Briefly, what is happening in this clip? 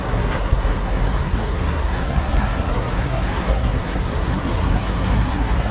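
Steady road traffic on a busy city street: cars and buses running past in a continuous rumble heavy at the low end.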